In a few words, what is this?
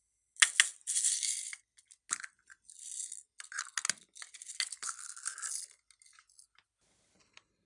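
confetti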